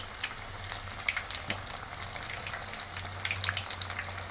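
Batter-coated green chillies (mirchi bajji) deep-frying in hot oil in a kadai: a steady sizzle with many small pops and crackles. This is their second fry on high flame, which crisps the outer coating.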